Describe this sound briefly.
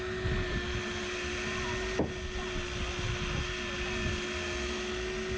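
Electric fishing reel winding line in under the load of a hooked fish, a steady motor whine.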